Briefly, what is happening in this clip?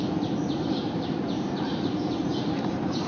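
Outdoor ambience.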